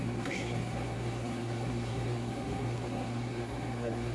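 CNC lathe running with a steady machine hum, with a short click about half a second in.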